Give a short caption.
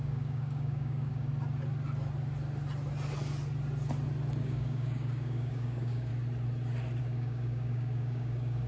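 A steady low hum from a running machine.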